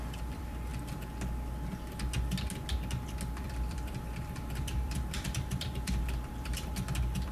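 Typing on a computer keyboard: a quick, irregular run of key clicks that starts about two seconds in, over a faint steady electrical hum.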